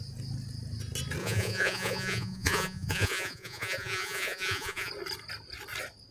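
Long steel ladle stirring and scraping against a large metal uruli of steaming, simmering pickle masala, mixing in salt. A low steady hum sits under the first half and stops about three seconds in.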